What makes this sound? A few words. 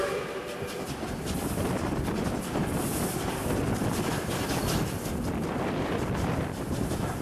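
steam whistle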